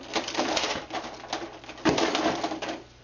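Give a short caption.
Wesco leather boots stomping on an old 1980s word processor, crushing it: repeated hard impacts with the clatter of breaking plastic casing and loose parts.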